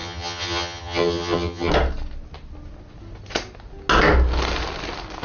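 Rustling and crinkling of packaging as a plastic bag of small cotton yarn skeins is handled and pulled out of a box, with a sharp click and then a loud crunch of the packaging about four seconds in.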